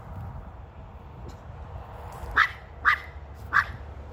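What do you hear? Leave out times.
Small dog barking: about twenty short, sharp, high barks, some single and some in quick runs of two or three, with brief pauses between. She is barking at something a man is holding in his hand.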